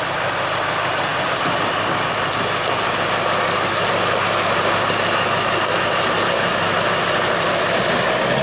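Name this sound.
pickup truck engine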